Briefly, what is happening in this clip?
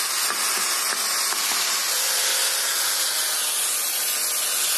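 Buildskill angle grinder with a sanding disc running steadily while the disc sands a carved wooden plow piece: a steady, hissy rasp of abrasive on wood over a faint motor whine.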